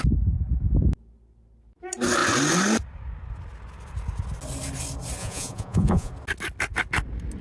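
An axe strike splitting a log of firewood, then a string of short cooking-prep sounds: a loud rushing burst with a rising tone about two seconds in, and a thud followed by a quick run of sharp clicks near the end.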